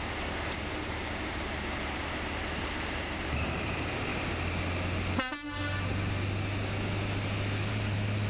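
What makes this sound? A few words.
diesel locomotive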